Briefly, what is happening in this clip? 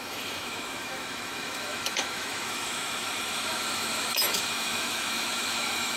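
Steady rushing air from a hot-air rework station, used to desolder a power IC from a phone motherboard.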